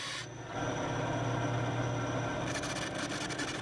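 Benchtop band saw running, its blade rasping through a small wooden pattern piece over a steady motor hum. The hum and cutting grow louder about half a second in, with crackly bursts of cutting near the end.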